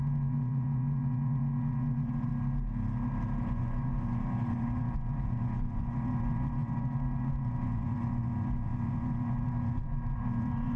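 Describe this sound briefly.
Motorboat engine running steadily under load while towing, over the rush of water from the wake.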